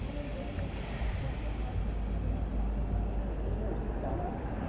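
Steam locomotive letting off steam in a steady hiss over a low rumble, with a crowd murmuring.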